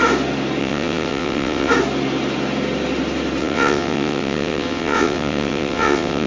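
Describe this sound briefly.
Turbocharged engine running with its turbo compressor in surge.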